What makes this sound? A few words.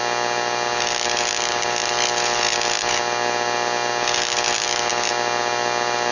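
hum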